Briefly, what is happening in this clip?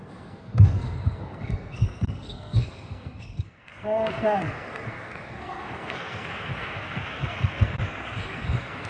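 Table tennis ball hit back and forth and bouncing on the table.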